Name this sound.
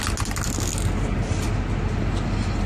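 handling objects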